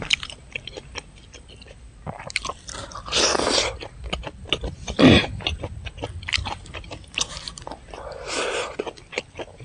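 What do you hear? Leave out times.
A man chewing and crunching mouthfuls of food close to a clip-on microphone, starting with raw green leaves: a dense run of small wet clicks and crunches.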